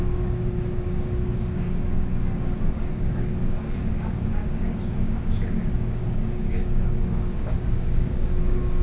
Wenshan District, Taipei - Wenshan Line (Taipei Metro)
from Wanfang Hospital station to Zhongxiao Fuxing station, Sony PCM D50 + Soundman OKM II